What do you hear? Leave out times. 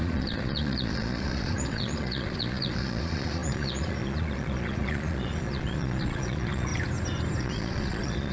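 Birds chirping in runs of quick, high, short calls, coming and going, over a steady low hum and outdoor background noise.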